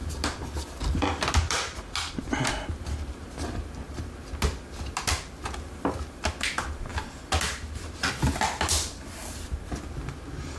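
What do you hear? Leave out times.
Plastic keyboard trim bezel of a Dell Latitude E6540 laptop being pressed back into place by hand. A run of irregular clicks and snaps comes as its clips seat and the keys clack under the pressing fingers.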